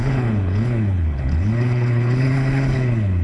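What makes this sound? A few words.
RC car engine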